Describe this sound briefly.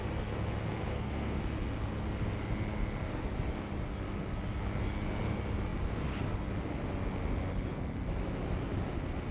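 A paramotor's engine and propeller running steadily in flight, a constant drone with wind rushing past.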